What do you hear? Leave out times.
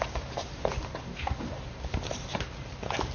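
Hands handling a long cardboard Apple Watch box in its plastic shrink wrap.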